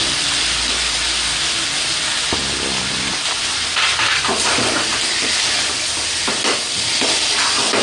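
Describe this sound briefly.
Potato chunks and spice pastes sizzling in oil in a non-stick kadai, with a steady hiss.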